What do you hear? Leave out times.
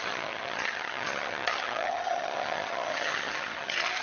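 Ice hockey play in a rink: repeated sharp slams and thuds of the puck, sticks and players hitting the boards and glass, over a background of voices.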